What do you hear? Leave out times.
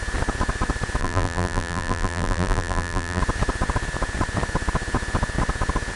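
Steady electrical hiss and buzz with a constant thin high whine, unchanging throughout.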